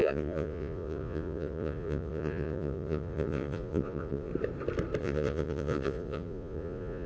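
Paintball markers firing out on the field: scattered sharp pops, with a quick run of shots through the middle.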